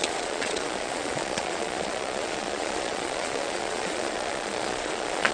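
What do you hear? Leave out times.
Steady rushing of a shallow mountain river running over rocks. A few short knocks of split firewood are set onto a stone fire ring.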